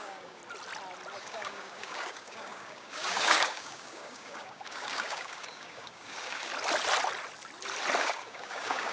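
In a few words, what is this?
waves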